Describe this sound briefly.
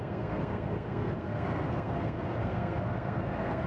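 Tanks driving past at close range: heavy diesel engines running loud and steady, without let-up.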